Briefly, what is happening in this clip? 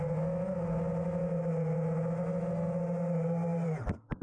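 FPV racing quadcopter's brushless motors (2207.5 size, 2000 kV, on 6S) and props whining at steady throttle, the pitch wavering slightly.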